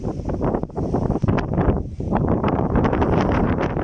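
Wind buffeting a handheld phone's microphone, a loud, uneven rumble that surges in gusts.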